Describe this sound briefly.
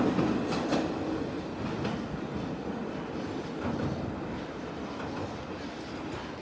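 New York City Subway R46 train pulling out of the station.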